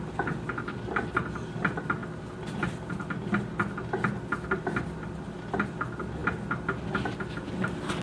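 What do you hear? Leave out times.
Milling machine running while holes are cut in a brass boiler flange: a steady motor hum with irregular ticking and clicking from the cutting tool and chips.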